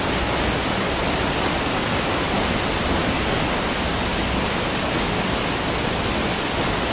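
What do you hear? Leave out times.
Steady rushing of a powerful high waterfall, an even hiss across all pitches.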